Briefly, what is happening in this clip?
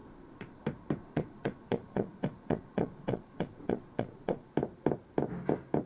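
Small hammer tapping lightly on a part held in the hand.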